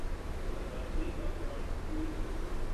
Recorded outside on the balcony of a cabin on Deck 5 enroute to New York. The QM2 tests her whistles and fog signals at noon every day followed here by a distant version of passenger information over the communication system in the interior of the ship. The fog signals are at the bow and the main whistle on the funnel nine decks above. The Atlantic passing at 24 knots is the background sound.
MixPre 3 with 2 x Beyer Lavaliers.